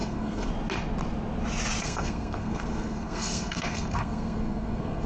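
Hardback book being opened and its paper pages turned on a wooden table: soft short swishes of paper with a few sharp clicks and taps, about a second in and again at about four seconds.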